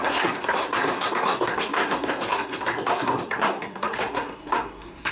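A small group of people clapping, the applause thinning out to a few last claps near the end.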